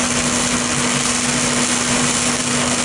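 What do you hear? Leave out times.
MIG/MAG welding arc from a Böhler Uranos 2000 SMC crackling steadily as it bridges a widening gap in 3 mm steel plate. It runs at about 80 amps and 17 volts with the inductance turned down to focus the arc.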